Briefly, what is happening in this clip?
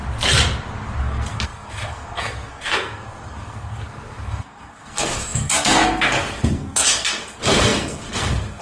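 Sharp clicks and metallic knocks of hand tools working loose pipe and wiring fittings, over a steady low hum.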